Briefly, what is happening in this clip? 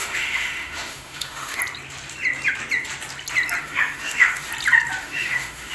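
Young white broiler chickens peeping and squawking.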